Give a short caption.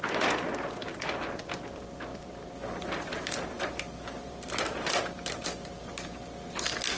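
Sticky clear hotfix tape being peeled up off a rhinestone flock template, lifting the rhinestones with it: irregular small clicks and ticks, with a few longer crackling peels.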